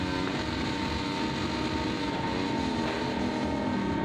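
A continuous New Year's Eve din of several engines revving up and down at once, with a steady high tone running through it.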